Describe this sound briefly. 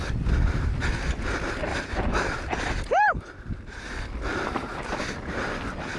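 Mountain bike rattling and clattering over a rocky trail at speed, with steady wind noise on the camera microphone. Three short rising-and-falling squeals cut through.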